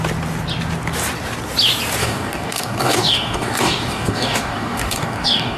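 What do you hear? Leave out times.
A cardboard shipping box being cut open and unpacked: rustling and scraping of cardboard and packing, with a few sharp cracks as the tape and flaps give way.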